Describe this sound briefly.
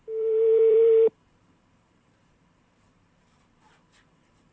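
Telephone ringback tone over the phone line while the called number rings.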